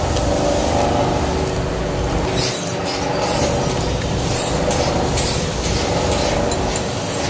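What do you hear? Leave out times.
A steady mechanical hum with several held tones runs throughout.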